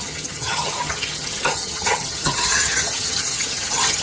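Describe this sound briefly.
Sliced sausage, bell peppers and onions sizzling in oil in a metal pot, with a utensil clacking against the pot as they are stirred.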